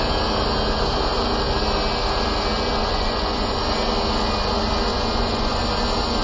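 Dark ambient drone: a dense, steady wall of noise with many low held tones running through it, unchanging.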